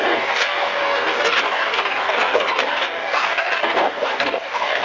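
Ford Escort RS Cosworth rally car's turbocharged 2.0-litre four-cylinder engine and drivetrain running hard through a left hairpin, heard from inside the cabin. A loud steady mechanical din is broken by irregular sharp clicks and knocks.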